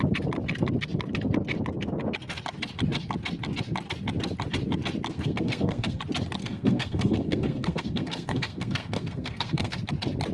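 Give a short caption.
Draft horse's hooves clip-clopping steadily on an asphalt road as it pulls a cart.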